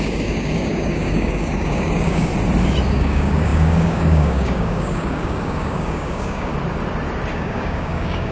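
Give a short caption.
Steady background road-traffic noise mixed with wind.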